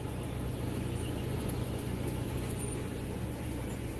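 Mail delivery truck's engine running at idle: a steady low rumble that grows a little louder in the middle.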